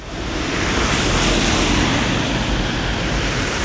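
Steady rushing of wind on an outdoor microphone with a low rumble beneath, fading in over the first half second.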